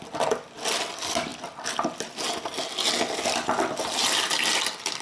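A metal bar spoon stirring crushed ice in a tall glass of long drink, with many small clinks of ice and spoon against the glass and crunching of the ice.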